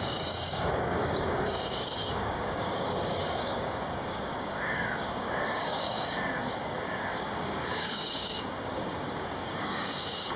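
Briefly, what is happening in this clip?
Barn owl chicks making their rasping hissing calls, the 'snoring' begging call of owlets.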